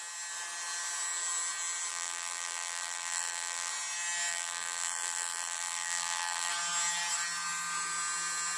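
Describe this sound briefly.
Handheld mini electric blower, a keyboard-duster type, running steadily: an even small-motor whine with air rushing from its nozzle as it blows wet acrylic paint across the canvas.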